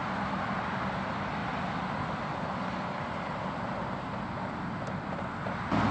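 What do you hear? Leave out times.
Utility bucket truck engine running steadily to power the hydraulic boom.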